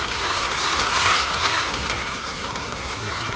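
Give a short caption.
Heavy downpour drumming on a moving car's roof and windshield, heard from inside the cabin, with the hiss of tyres on a flooded road.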